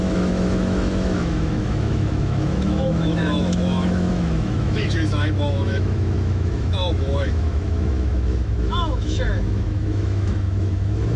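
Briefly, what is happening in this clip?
Polaris General side-by-side's engine running under way on a dirt road. Its speed holds steady.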